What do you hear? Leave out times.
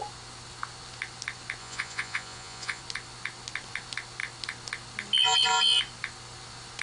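Typing on a computer keyboard.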